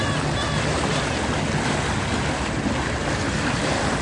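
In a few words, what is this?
ocean waves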